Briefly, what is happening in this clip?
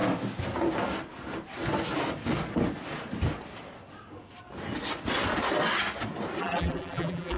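Cardboard box and paper wrapping being handled: rustling, rubbing and scraping in irregular bursts with a few knocks, as a boxed hair dryer unit with a corrugated plastic hose is pulled out.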